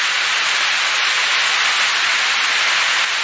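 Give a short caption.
Heavy rain falling, a steady even hiss with no thunder.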